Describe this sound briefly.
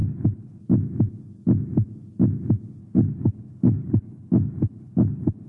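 A heartbeat.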